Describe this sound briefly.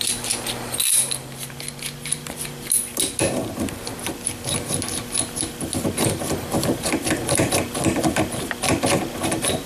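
Light metal clicks and clinks as the two halves of a steel bearing separator and its bolts are handled and fitted around the front roller bearing of a GM 3800 V6 balance shaft. The taps come irregularly.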